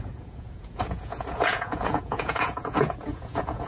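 Light clicks and rustling of plastic wiring connectors being pulled apart by gloved hands at the stock controller of a Jetson Bolt Pro e-bike, with a few sharper clicks around the middle.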